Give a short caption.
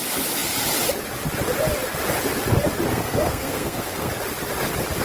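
Waterfall pouring into a shallow pool, a steady loud rush of falling water.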